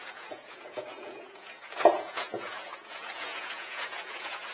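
Unboxed parts and hardware being handled: a few light knocks, the clearest about two seconds in, then rustling of packaging.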